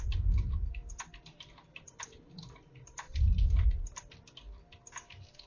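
Computer keyboard and mouse clicking: a string of quick, separate clicks as keys and mouse buttons are pressed. Twice, a low muffled rumble about a second long, louder than the clicks.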